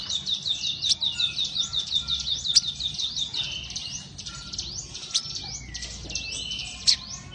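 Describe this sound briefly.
Male olive-backed sunbird calling in rapid high chirps and a fast trill of repeated notes, fluttering about its cage, agitated.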